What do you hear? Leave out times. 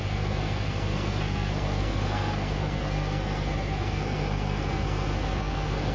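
Cessna 172's piston engine and propeller droning steadily, heard inside the cabin.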